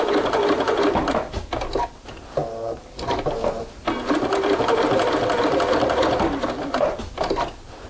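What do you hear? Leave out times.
Bernina sewing machine stitching through shirt fabric in short stop-start runs.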